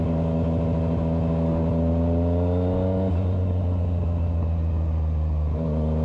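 Yamaha MT-09's three-cylinder engine running under way, its pitch climbing steadily, then dropping at a gear change about three seconds in and shifting again near the end.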